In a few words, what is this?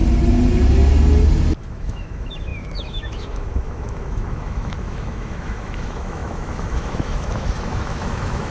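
truck engine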